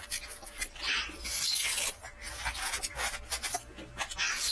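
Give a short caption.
Green sugarcane being stripped and chewed: the fibrous rind is torn off with the teeth and the cane is crunched. The sound is a run of irregular rasping tears and crunches.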